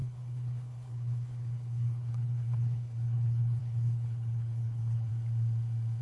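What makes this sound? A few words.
drone tone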